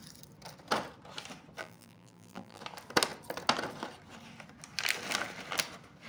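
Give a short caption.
Thin clear plastic clamshell box and cellophane-wrapped hard candies being handled: irregular crinkling with scattered sharp plastic clicks.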